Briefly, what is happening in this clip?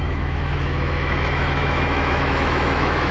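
Truck-mounted pump rig's engine idling steadily.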